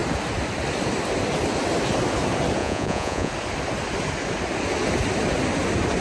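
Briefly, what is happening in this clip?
Steady rushing outdoor noise of wind.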